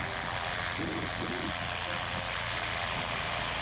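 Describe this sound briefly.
X-Air ultralight's propeller engine running steadily as the aircraft taxis on grass, coming close and turning past.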